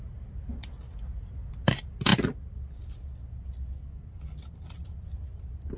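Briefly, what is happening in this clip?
Small scissors snipping thin vine stems: a handful of separate short snips.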